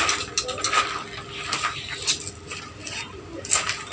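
Scattered light clicks and taps of pedestal fan parts being handled and fitted onto the motor.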